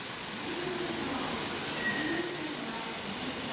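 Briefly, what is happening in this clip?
Subway train noise in an underground station: a steady loud rush with faint high whines that slowly fall in pitch.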